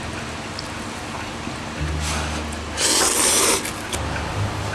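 A person slurping ramen noodles off chopsticks: a short, soft slurp a little after two seconds in, then a louder, longer slurp at about three seconds.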